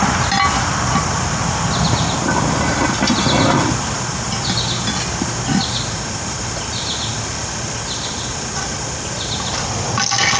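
Metal clinking of tongs and a lid lifter against a cast-iron Dutch oven lid: one sharp click about half a second in, then a run of clanks near the end as the lid is handled.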